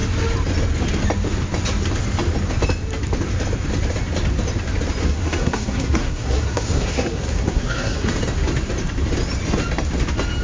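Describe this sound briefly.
Steady rumble of a freight train's covered hopper cars rolling past, wheels clacking over rail joints, with occasional short faint squeaks.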